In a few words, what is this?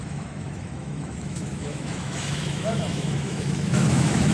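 cart wheels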